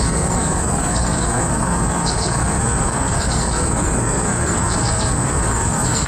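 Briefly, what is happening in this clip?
Summer outdoor ambience.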